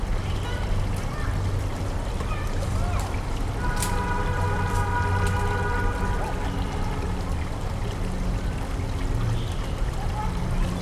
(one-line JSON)
{"title": "Peachtree Dunwoody Rd, Atlanta, GA, USA - Little Nancy Creek", "date": "2021-02-21 16:30:00", "description": "A recording made along Little Nancy Creek. The trickling of water is the predominant sound, but children in the background are still quite audible. There are birds and other environmental sounds interspersed throughout the recording. A dried leaf can be heard rustling in close proximity to the left microphone at the end of the recording. This recording was made using the \"tree ears\" strategy, whereby the microphones were mounted on each side of a medium-sized tree. The result is a large stereo separation.\n[Tascam Dr-100mkiii & Primo EM272 omni mics)", "latitude": "33.86", "longitude": "-84.36", "altitude": "277", "timezone": "America/New_York"}